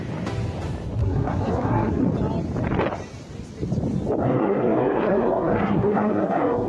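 Wind buffeting a handheld camera's microphone in loud, uneven gusts, easing briefly about three seconds in, with waves breaking underneath.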